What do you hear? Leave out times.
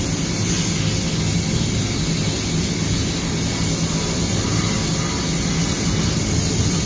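1995 Dainichi F50 CNC lathe running under power: a loud, steady hiss over a low machine hum.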